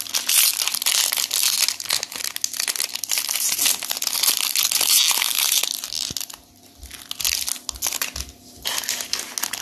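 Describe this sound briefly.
Surprise-toy packaging crinkled and torn open by hand.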